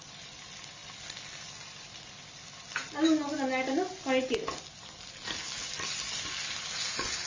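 Sliced onions, whole spices and green chillies sizzling in ghee in a non-stick pan, with ginger-garlic paste in among them. The sizzle grows louder in the last couple of seconds as a wooden spatula stirs the pan.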